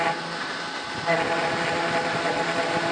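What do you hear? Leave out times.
3040T CNC router engraving aluminium with a 90° engraving bit, its spindle running at about 10,000 rpm.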